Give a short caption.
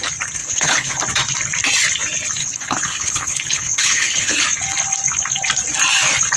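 A spatula stirring chicken heads and feet in a thick spice sauce in a wok: wet slopping of the sauce with frequent small taps and scrapes of the spatula against the pan.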